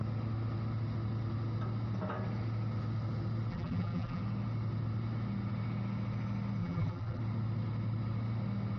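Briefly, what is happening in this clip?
Heavy diesel engine idling steadily, with a few short knocks.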